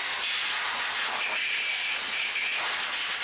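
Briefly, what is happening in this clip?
Loud, steady spraying hiss inside a CNC milling machine.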